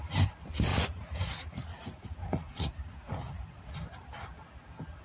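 Handling noise: a phone's microphone rubbing and scraping against fabric, with irregular scratchy strokes and a few sharp clicks, the loudest about a second in.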